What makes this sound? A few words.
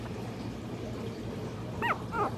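puppy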